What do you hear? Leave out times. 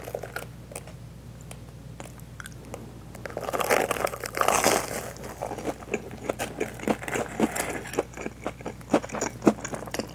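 Close-miked crunching and chewing of deep-fried hanpen fish cake stuffed with cheese, the crisp fried coating crackling between the teeth, with mouthfuls of rice between bites.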